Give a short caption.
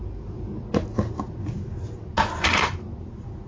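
Handling noises of kitchen things on a countertop: a few light clicks.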